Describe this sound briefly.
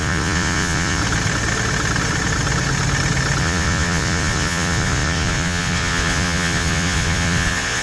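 Ford Transit Mk7 2.4-litre diesel engine idling steadily close up in the engine bay, with a fast, even diesel clatter, running on its newly fitted brake vacuum pump.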